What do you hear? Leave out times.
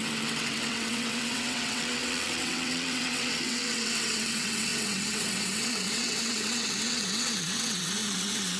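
Pulling truck or tractor engine running loud at full throttle during a pull.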